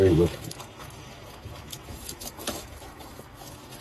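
A short spoken word, then near quiet with faint rustling and a single sharp click of hands handling a cardboard-wrapped parts package.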